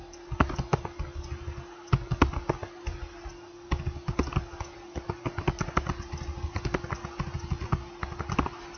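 Typing on a computer keyboard: a run of irregular key clicks and thumps, with a steady hum underneath.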